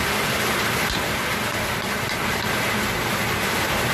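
Sautéed kangkong and pork sizzling steadily in a hot pan, with a few light clicks of a utensil against the pan partway through.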